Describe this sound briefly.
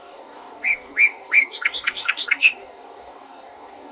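Small songbird singing.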